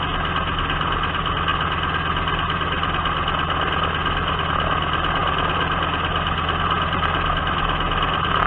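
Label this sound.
aircraft engine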